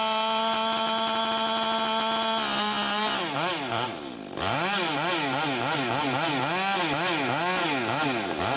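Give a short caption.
Stihl MS 462 two-stroke chainsaw, fitted with a Bark Box aftermarket muffler, cutting logs: it runs at full throttle in three long steady stretches, with the revs dropping and wavering between them.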